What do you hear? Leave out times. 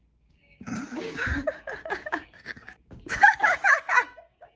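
People laughing in several bouts of quick, repeated high-pitched laughs.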